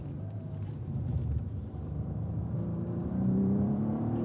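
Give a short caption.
Cadillac ATS-V's twin-turbo V6 engine.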